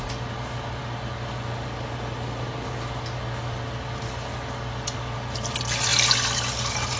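A steady low hum, then about five and a half seconds in water is poured from a glass bowl into a stainless-steel pot of sautéed beef and tripe, splashing for about two seconds.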